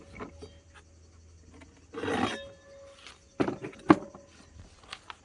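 Metal artillery cartridge cases being handled on a wooden ammunition crate: a few scattered knocks and a short scrape, the loudest knocks about four seconds in, some followed by a brief metallic ring.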